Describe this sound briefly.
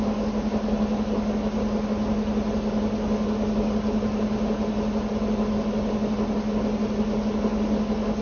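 Steady low hum with a faint even hiss under it, unchanging throughout; no distinct events.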